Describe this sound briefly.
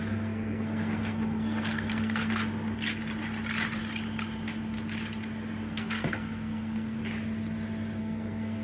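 A steady low electrical hum in a kitchen.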